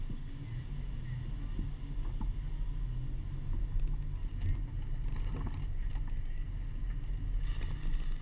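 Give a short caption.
Car driving slowly on a mud-covered street, heard from a camera mounted on the outside of the car: a steady low rumble of engine, tyres and wind on the camera, with a few faint knocks.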